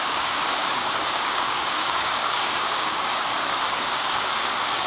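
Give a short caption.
Small waterfall running steadily over rocks into a shallow pool, a constant even rush of splashing water.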